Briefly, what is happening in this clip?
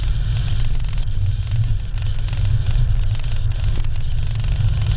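Car driving steadily along an asphalt road: tyre and wind noise heard as a steady, heavy low noise with a fainter hiss above it, the wind buffeting a camera mounted low on the outside of the vehicle.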